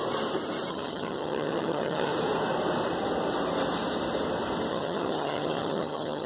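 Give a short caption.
Steady loud mechanical din of slaughterhouse processing-line machinery: an even rushing noise with no clear beat or pitch.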